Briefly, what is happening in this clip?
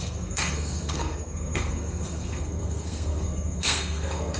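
Hollow plastic tent-frame rods and L-shaped plastic connectors being pushed together and set down on a tiled floor: a few sharp clicks and knocks.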